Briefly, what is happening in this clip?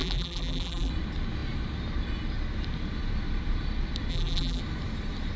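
Road and engine noise heard from inside a moving car: a steady low rumble.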